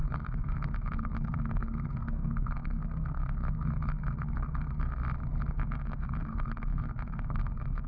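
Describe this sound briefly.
Honda PC800 Pacific Coast motorcycle's V-twin engine running steadily at cruising speed, with wind rushing over the fairing and the microphone.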